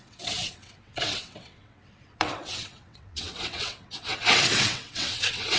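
Plastic litter scoop raking through tofu cat litter pellets in a plastic tray, a rustling scrape in repeated irregular strokes, the strongest in the last two seconds.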